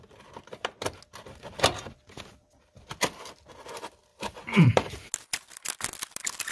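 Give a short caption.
Hand ratchet clicking in short strokes, with metal tools clinking, as a bolt on the 7.3 Power Stroke turbo's exhaust flange is worked in a tight space.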